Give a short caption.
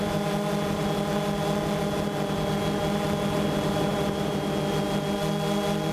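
DJI Phantom 2 quadcopter's four electric motors and propellers, heard from the GoPro mounted on the drone in flight.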